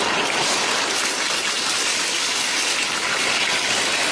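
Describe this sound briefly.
Steady rushing noise.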